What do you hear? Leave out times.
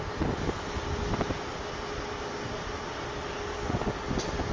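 Wind buffeting the microphone over a steady mechanical hum.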